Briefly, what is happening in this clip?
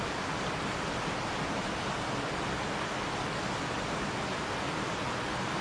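Fast mountain stream water rushing over rocks in a steady, even roar.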